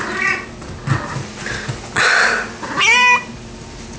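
A house cat meowing several times, the clearest a rising meow about three seconds in.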